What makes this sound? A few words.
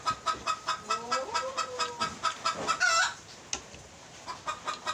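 chicken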